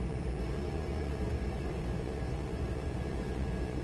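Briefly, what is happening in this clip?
Cessna 208 Caravan's PT6A turboprop engine idling steadily on the ground, heard from inside the cockpit: a loud, even deep drone with a constant thin turbine whine above it.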